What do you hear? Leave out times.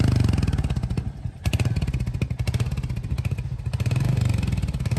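Royal Enfield Hunter 350's single-cylinder engine running through its stock exhaust with a good thump.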